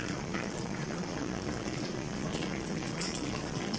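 Creamy chicken macaroni soup simmering faintly in a pan, with a low steady hum underneath and a few soft ticks.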